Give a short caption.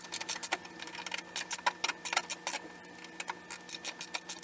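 Screwdriver turning screws out of a steel computer chassis: a long run of small metallic clicks and ticks, in quick runs.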